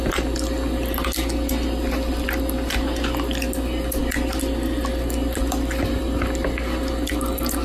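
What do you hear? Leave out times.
A hand squishing and turning raw flounder fillets in a wet egg-and-mayonnaise batter in a plastic bowl. There are scattered sharp clicks and taps.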